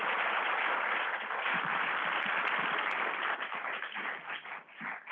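Audience applauding, dense and steady at first, then thinning out to scattered claps over the last second or two.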